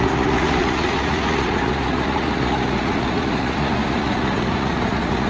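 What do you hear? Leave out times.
The big diesel engine of a tracked rice combine harvester, badged Hino 260 HP, idling steadily through open chrome exhaust pipes.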